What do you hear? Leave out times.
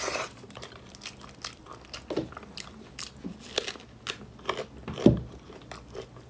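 Close-miked eating of braised pork on the bone: biting, chewing and wet mouth sounds, with irregular sharp clicks and smacks coming in clusters.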